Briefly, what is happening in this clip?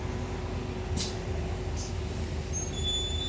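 Bus interior noise as the bus rolls slowly up to a stop: the engine rumbles low under a steady hum.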